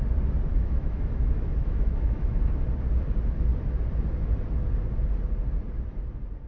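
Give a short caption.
Steady low engine rumble.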